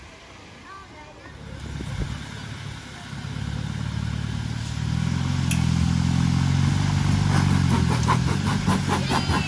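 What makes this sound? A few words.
car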